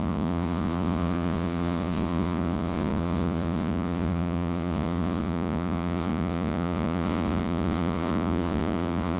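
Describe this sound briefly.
Steady, loud rumble of the car ferry Calanthe Okushiri's engines as it comes into harbour.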